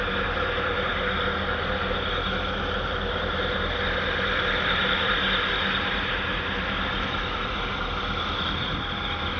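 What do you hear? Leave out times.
Steady low hum of heavy marine diesel engines from a passing container ship and its escort tug.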